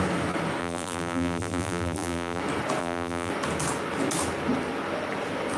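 Scattered keystrokes on a computer keyboard: a handful of separate clicks a second or more apart. A low hum stops just after the start.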